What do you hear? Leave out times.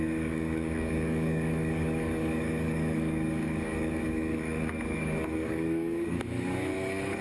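Engine and pusher propeller of a Polaris flying inflatable boat (motorised hang-glider trike) running in flight.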